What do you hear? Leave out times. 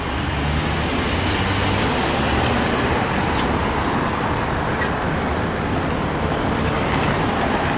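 Road traffic crossing a railroad grade crossing: cars and pickup trucks driving over the tracks.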